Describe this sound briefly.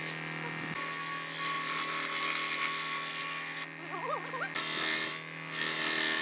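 Ryobi 405 mm scroll saw running, its reciprocating blade cutting thin wooden strips: a steady motor hum under the rasp of the blade in the wood. The sound changes abruptly several times.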